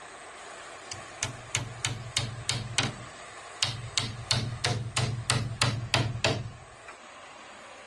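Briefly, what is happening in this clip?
Hammer driving nails into wooden boards.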